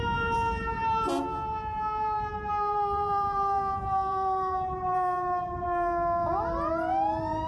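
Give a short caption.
Fire apparatus mechanical sirens of the Federal Q type.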